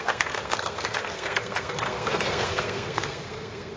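A small crowd applauding with hand claps, thinning out and dying away about three seconds in.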